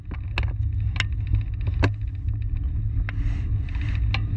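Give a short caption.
Steady low rumble of a track bicycle rolling on the concrete velodrome, with wind on the bike-mounted camera's microphone.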